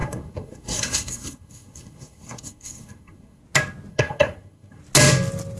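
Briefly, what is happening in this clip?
Hammer striking a hand impact driver set in the rotor retaining screw of a 2003 Honda Accord's rear brake disc, to shock the rusted screw loose. A few light taps set the tool.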